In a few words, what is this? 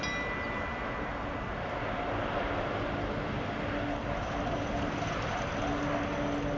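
jet airliner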